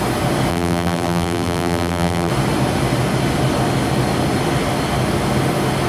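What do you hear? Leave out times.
Steady mechanical hum and hiss of a ventilation unit running, even throughout with no separate sounds.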